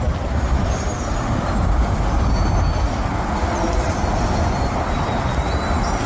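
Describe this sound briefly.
Steady outdoor rumble of road traffic, a noisy hum with no clear engine note, and a few faint high whistles over it.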